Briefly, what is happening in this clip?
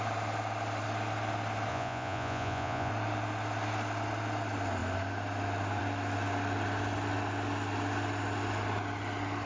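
Komatsu GD505A motor grader's diesel engine running at a steady speed as the grader works a gravel road.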